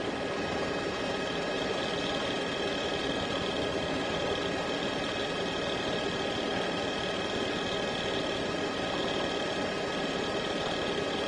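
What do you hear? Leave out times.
Helicopter engine and rotor noise, steady and unchanging, with a constant high whine over it.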